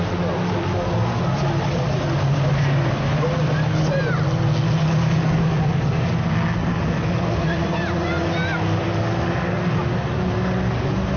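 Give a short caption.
Engines of several vans racing on an oval track, running loud and steady throughout with pitch rising and falling as they rev through the laps.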